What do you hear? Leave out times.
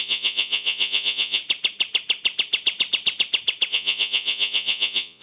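A bird repeating one high, sharp note in a rapid, evenly spaced, unbroken run.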